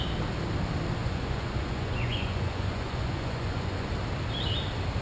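A wild bird calling three times, short high chirps about two seconds apart, over a steady, faint background of outdoor noise.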